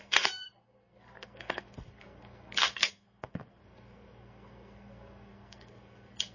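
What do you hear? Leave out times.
Glock pistol worked through an unloaded start in dry fire.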